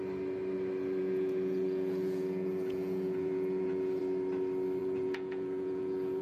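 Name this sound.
engine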